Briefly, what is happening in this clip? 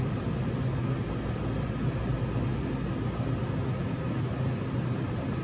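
Refrigeration condensing unit of a reach-in cooler running while cooling: the compressor and condenser fan make a steady, unbroken low hum with an airy rush over it.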